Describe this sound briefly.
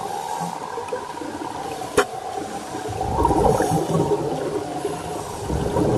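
Scuba divers' regulators heard underwater.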